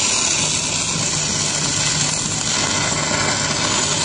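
Stick-welding arc from an EDON MMA-250S inverter welder burning a 10-gauge electrode: a steady crackling sizzle over a faint low hum.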